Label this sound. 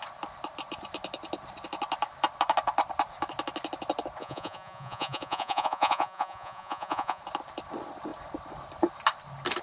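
spoon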